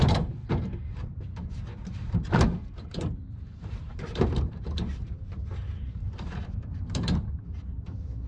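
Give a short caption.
Plastic front grille of a Toyota Tundra being yanked forward to pop its lower clips loose, giving a string of irregular sharp knocks, clicks and rattles over a steady low hum.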